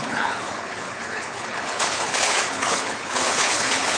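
Paper rustling and crinkling as sheets of wrapping paper are handled, louder in bursts from about halfway through, over a steady hiss.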